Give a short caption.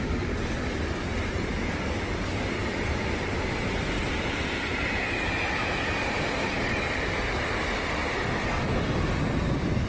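Electric-hauled intermodal freight train passing close.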